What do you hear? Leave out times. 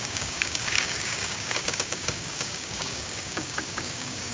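Dry bamboo leaves and litter crackling and rustling under a hand working at an eel hole, with scattered small clicks.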